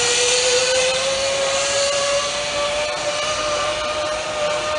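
A steady mechanical whine that rises in pitch until about half a second in, then holds, over a high hiss, like something running at speed.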